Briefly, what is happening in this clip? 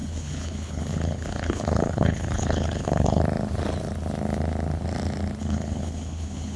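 Domestic tabby cat purring steadily.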